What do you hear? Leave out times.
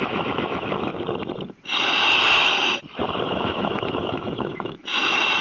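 A diver breathing steadily through a demand breathing apparatus, picked up on the diver's communications.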